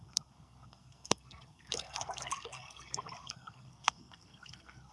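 Water trickling and lapping around a small wooden outrigger canoe, busiest from about two to three and a half seconds in. Three sharp knocks on the boat cut through it, the loudest about a second in.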